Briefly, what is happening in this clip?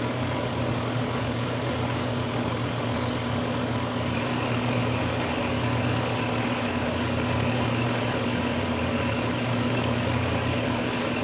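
Milling machine running.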